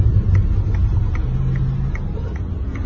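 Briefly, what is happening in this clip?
Car running, heard from inside its cabin: a steady low engine and road rumble.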